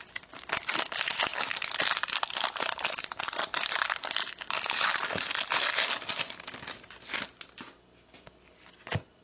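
Foil wrapper of a 2016 Bowman Platinum baseball card pack crinkling as it is handled and torn open, dying down about seven seconds in. A few faint clicks follow as the cards are handled.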